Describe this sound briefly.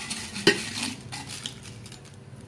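Crisp kerupuk crackers crackling and rustling as a handful is piled into a bowl.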